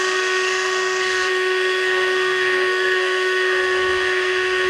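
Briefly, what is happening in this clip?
High-speed electric rotary tool running with a bit cutting into wood: a steady, high motor whine at an unchanging pitch, with the rasp of the cut over it.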